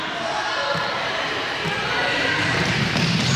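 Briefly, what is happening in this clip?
A small ball bouncing repeatedly off a hard sports-hall floor and being caught, while people talk in the background.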